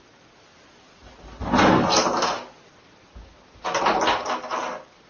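A cat scrabbling and knocking at a bowl in a bathtub: two short bursts of scraping and bumping, about two seconds apart.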